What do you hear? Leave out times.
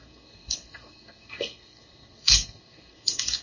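Boiled peanut shells being snapped open by hand: a few sharp, scattered snaps.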